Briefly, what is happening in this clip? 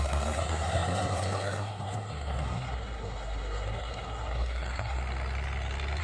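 Dutra tractors' diesel engines revving hard under heavy load.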